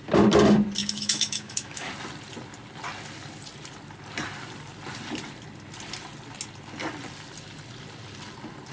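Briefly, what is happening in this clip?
Tongs and a wooden spatula scraping and clicking against a nonstick frying pan as spaghetti is tossed, over a steady low frying sizzle.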